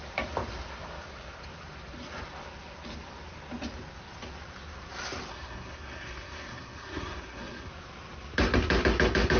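A wooden spoon stirring rice, sausage and chicken in an aluminum pot, with soft scraping. Near the end the spoon knocks rapidly and loudly against the pot, about nine ringing knocks a second.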